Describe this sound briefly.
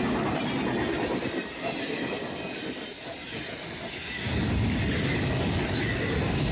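CSX freight train cars rolling past close by: a steady rumble of steel wheels on rail, with repeated clacking over rail joints and a wavering high-pitched wheel squeal.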